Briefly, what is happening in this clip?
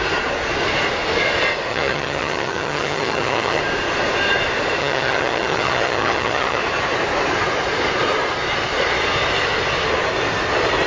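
A BNSF intermodal train of double-stack container and trailer cars rolling past, a steady rumble of wheels on rail with a thin high wheel squeal running under it as the cars round the sharp curve.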